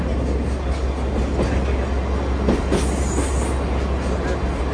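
Sightseeing train heard from inside its open-sided carriage while running: a loud, steady low rumble of the running gear with occasional clacks of the wheels, and a brief high squeal of the wheels about three seconds in.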